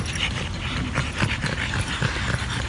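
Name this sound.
dog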